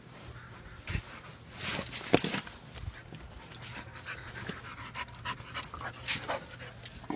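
A dog panting and sniffing in short, irregular breaths.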